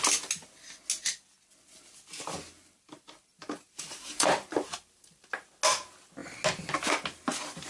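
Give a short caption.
Pliers gripping and levering at an industrial vacuum cleaner's motor in its plastic housing: irregular clicks, knocks and scrapes of a metal tool against plastic and metal.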